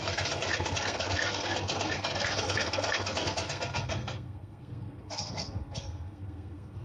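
Black domestic sewing machine running with a fast, even clatter as it stitches a double-folded fabric hem, then stopping abruptly about four seconds in. A few soft clicks follow.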